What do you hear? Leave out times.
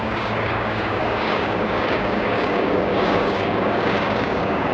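Taperwing Waco biplane with an underslung jet engine in aerobatic flight.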